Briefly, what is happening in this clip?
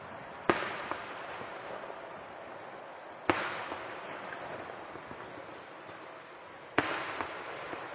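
Aerial fireworks shells bursting.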